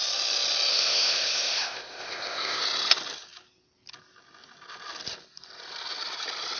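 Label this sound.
RC car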